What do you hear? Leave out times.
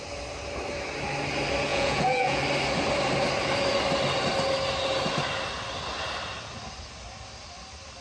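Electric passenger train passing over a level crossing, its wheels clacking over the rail joints.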